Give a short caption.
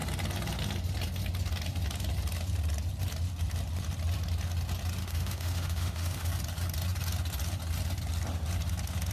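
A Chevy Nova drag car's engine idling as the car creeps along at low speed, a steady deep rumble without revving.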